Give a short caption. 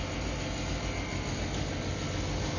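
A steady, low mechanical hum that does not change.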